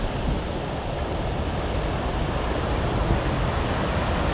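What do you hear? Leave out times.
Waves breaking and washing over a rocky shoreline, with wind rumbling on the microphone.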